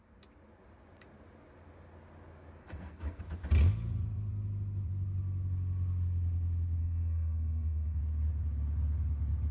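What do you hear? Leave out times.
A few light clicks of switches being flipped.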